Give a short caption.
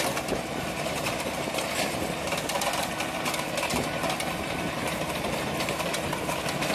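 Valtra T144 tractor's diesel engine running steadily under load as it pulls a Thiérart vineyard plough through the soil. Scattered clicks and knocks come from the earth and stones that the plough throws up.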